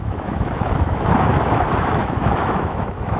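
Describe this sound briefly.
Wind buffeting the microphone on a moving boat.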